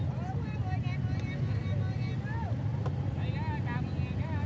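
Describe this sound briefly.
Motor scooter engine running steadily at low speed.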